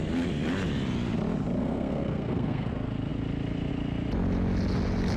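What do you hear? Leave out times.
Onboard sound of a four-stroke single-cylinder motocross bike engine being ridden on ice, the revs rising and falling as the rider works the throttle.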